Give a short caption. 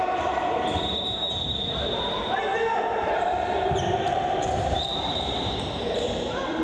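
Indoor handball match in a reverberant sports hall: players' voices and the ball bouncing on the floor.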